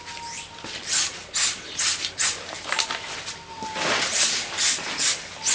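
Short hissing bursts repeating about twice a second, with a longer hiss about three and a half seconds in.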